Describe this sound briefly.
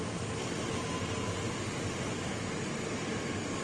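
Bombardier Talent 2 (class 1442) electric multiple unit pulling away and passing.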